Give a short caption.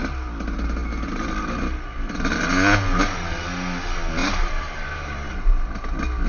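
Dirt bike engine running as it is ridden over rough trail.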